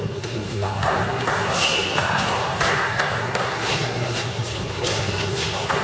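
Table tennis rally: the ball clicking off the paddles and bouncing on the table in quick alternation, a sharp tap roughly every half second. A short high squeak comes about one and a half seconds in.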